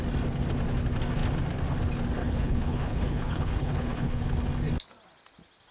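Vehicle cabin noise while driving on a gravel road: a steady low engine and tyre rumble with a constant hum. It cuts off suddenly about four and a half seconds in, leaving only faint outdoor quiet.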